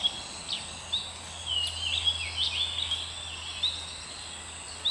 Shuishang Ln., 桃米里 - Early morning
Birds called
Zoom H2n MS+XY
Nantou County, Puli Township, 水上巷, 6 May 2016, 05:16